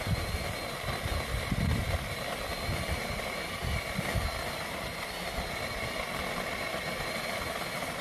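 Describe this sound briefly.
Black+Decker 10-inch electric chainsaw cutting a fallen tree trunk.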